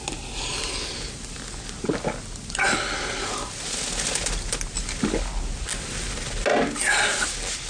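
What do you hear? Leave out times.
Soft rustling and breathy noises.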